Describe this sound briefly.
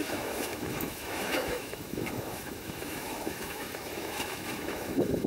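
Hands digging and scooping dry dune sand, a quiet scraping and shifting of sand, with faint murmured voices.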